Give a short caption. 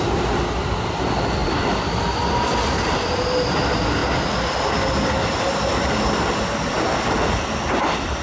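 Keikyu 1000 series stainless electric train pulling away from a station stop: its traction motors whine in several tones that climb steadily in pitch as it picks up speed, over a growing rumble and clatter of wheels as the cars run past.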